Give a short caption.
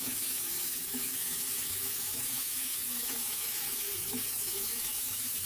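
Cut okra frying in oil in a metal pot, sizzling steadily, while a metal spoon stirs it, scraping and clicking against the pot now and then.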